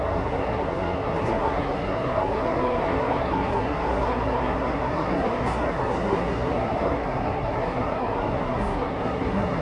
Pedro II - Brás, São Paulo - SP, 03216-050, Brasil - interior vagão de metrô de são paulo
captação estéreo com microfones internos